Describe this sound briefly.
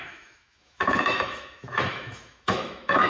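Maple strips knocking and clattering against each other and against the plywood bench top as they are laid across pipe clamps, a series of irregular wooden knocks.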